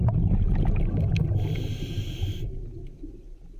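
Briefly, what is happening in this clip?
A scuba diver breathing through a regulator underwater: a low rumbling gurgle of exhaled bubbles, and a short hiss from the regulator at each breath, several breaths in all.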